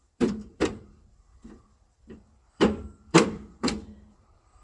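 Heater core being worked loose from its sheet-metal opening in a 1962 Chevrolet Impala's body: a string of sharp metal clunks and knocks. There are two loud ones about half a second in, a couple of fainter ones, then three more loud ones about three seconds in.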